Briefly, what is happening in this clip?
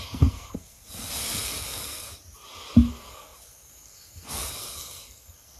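A person breathing audibly and slowly close to the microphone, several long breaths.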